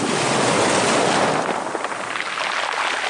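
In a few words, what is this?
sea waves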